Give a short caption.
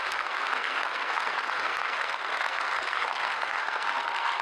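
Audience applauding steadily: many hands clapping at once in a dense, even clatter that holds at the same level throughout.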